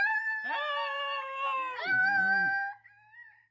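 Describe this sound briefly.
Two Alaskan Klee Kai, one a puppy, howling together in long held howls.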